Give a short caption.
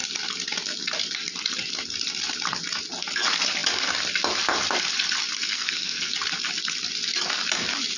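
Scrambled eggs sizzling steadily in a steel kadai as a steel spatula stirs them, with frequent clicks and scrapes of the spatula against the pan.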